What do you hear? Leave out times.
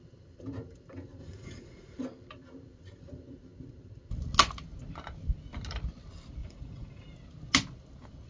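Scattered sharp cracks and knocks of firewood being handled and pushed into a small wood-burning stove's firebox.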